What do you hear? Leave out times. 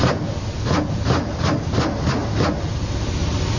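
Helicopter cockpit noise: the steady drone of the rotor and engines.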